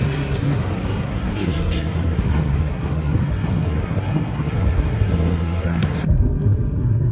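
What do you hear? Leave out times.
Steady low rumble of a car driving on city streets, heard from inside the car, with a few louder swells.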